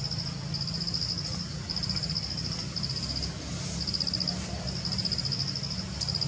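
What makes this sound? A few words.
insects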